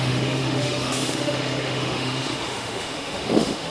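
Engine of a 35-tonne, eight-wheel-drive military recovery truck running steadily as it reverses, the low engine note fading after a couple of seconds. A short hiss of air comes about a second in.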